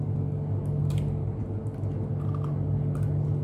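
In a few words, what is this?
egg cracking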